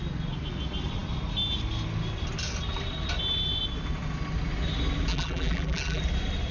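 Steady low rumble of road traffic, with a few short high clinks and brief ringing tones now and then.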